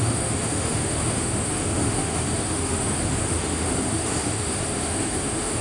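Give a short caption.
Insects droning steadily in a high, continuous whine.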